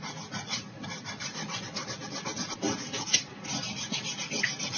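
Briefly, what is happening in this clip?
Hand nail file rasping a dog's toenails in short, quick back-and-forth strokes, with a few brief pauses.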